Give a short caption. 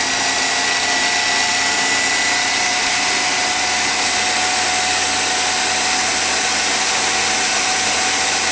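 8 mm film projector running.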